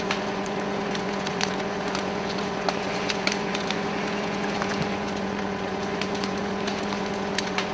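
A tractor engine runs steadily, driving a hydraulic capstan winch, while a log choked with a chain is dragged over dry leaves and twigs, giving scattered crackles and snaps.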